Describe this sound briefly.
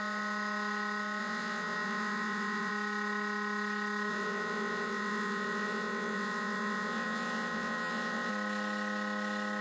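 Snapmaker CNC spindle running steadily as its V-bit mills traces into a copper-clad circuit board.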